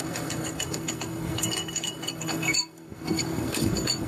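Hammer tapping repeatedly on a metal bearing housing: sharp, ringing metallic clinks, several a second in quick runs, over a steady machine hum that drops out briefly near the middle.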